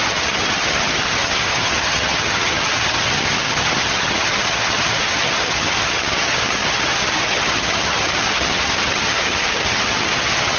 Sound of a fountain in a square. The fountain was recorded in Larissa, Greece.
If you want, you can always buy me a coffee. Thanks!